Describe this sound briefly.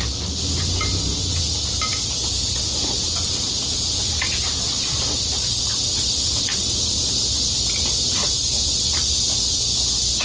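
Close-up eating sounds: chewing a mouthful of seafood and rice, with light clicks of metal chopsticks against a porcelain bowl, over a steady high hiss.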